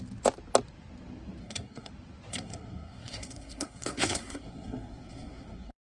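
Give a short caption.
Muji plastic gel pens picked up and handled on a desk: a string of sharp plastic clicks and taps.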